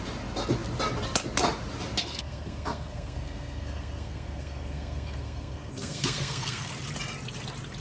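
A metal strainer knocking and scraping against a wok as blanched shreds are scooped out of boiling water, then tap water running steadily into a metal bowl, and a louder rush of water about six seconds in as it is poured off through a plastic colander.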